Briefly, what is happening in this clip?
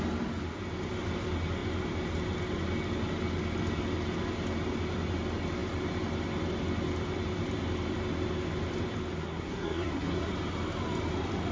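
Electric machinery running with a steady hum made of several steady tones.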